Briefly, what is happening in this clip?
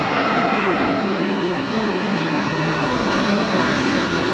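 Street traffic.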